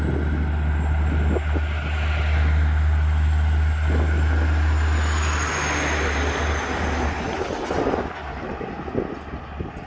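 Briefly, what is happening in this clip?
A Kenworth road train with tipper trailers driving past.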